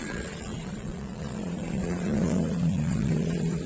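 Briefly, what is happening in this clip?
A motor vehicle passing close by.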